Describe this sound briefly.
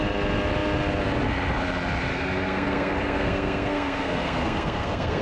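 Two-stroke moped engines running hard at a steady high pitch on the track, with wind noise underneath.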